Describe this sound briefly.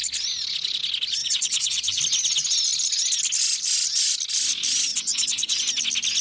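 Bird-lure (pikat) recording of many small birds calling noisily all at once: a dense, unbroken stream of high chirps and twitters.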